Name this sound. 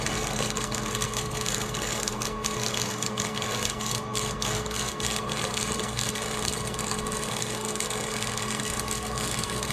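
welding arc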